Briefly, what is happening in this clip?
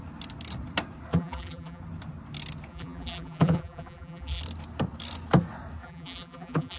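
A 3/8-inch ratchet socket wrench on an extension clicking in short, irregular strokes as it tightens a spark plug.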